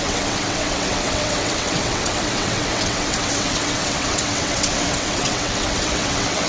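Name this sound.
rain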